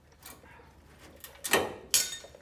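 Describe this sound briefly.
Angle grinder with a coarse 36-grit disc grinding out the welds that hold a 1/8-inch steel plate to the chassis.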